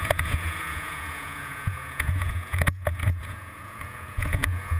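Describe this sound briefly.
Snowmobile engine running at trail speed.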